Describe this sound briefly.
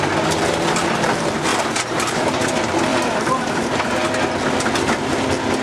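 Rally car's engine working hard, heard from inside the cabin, its pitch climbing and dropping as the driver accelerates and shifts, with loose gravel clattering against the underside.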